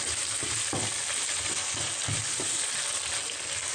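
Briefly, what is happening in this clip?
Ground beef, onions and tomato-pepper paste sizzling in a deep pan while being stirred, with a wooden spoon scraping and knocking against the pan now and then. The paste is being fried until its raw sour taste cooks off.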